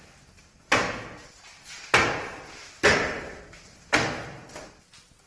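Four thuds about a second apart, each dying away quickly: wicker proofing baskets turned upside down and knocked down onto a wooden bread peel, tipping the proofed loaves of dough out.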